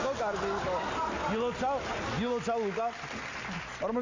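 Studio audience applause, with voices talking over it. The applause fades out near the end.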